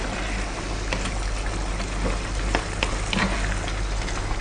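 Wooden spatula stirring potato chunks into a simmering lamb curry in a non-stick pan, with light scattered taps and scrapes over the steady simmer of the gravy.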